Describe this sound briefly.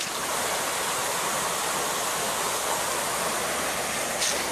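A few footsteps.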